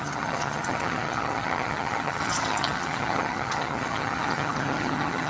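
Boiled chicken drumsticks frying in a pan of hot oil: a steady sizzle with scattered small crackles.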